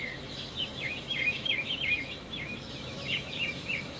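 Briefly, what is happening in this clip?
Honeybee buzzing faintly while foraging in a cactus flower, with repeated high chirps throughout that are louder than the buzz.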